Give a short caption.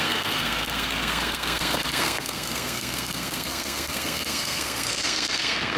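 Steady outdoor rush of traffic on wet, slushy roads.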